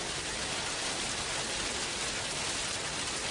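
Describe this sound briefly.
Steady rain, a dense even hiss.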